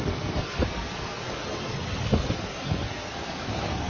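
Heavy storm rain and strong gusting wind, with gusts buffeting the microphone in short low rumbles every second or so.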